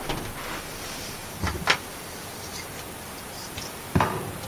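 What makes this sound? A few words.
desk handling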